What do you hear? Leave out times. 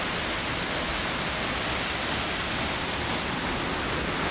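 Steady rushing roar of a mountain waterfall and river, loud and unbroken.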